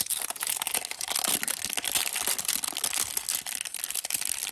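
Plastic shrink-wrap crinkling and tearing in quick, dense crackles as it is pulled off a small plastic toy capsule by hand.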